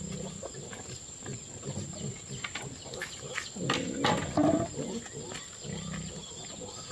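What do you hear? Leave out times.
Pigs grunting and squealing off and on, fairly faint.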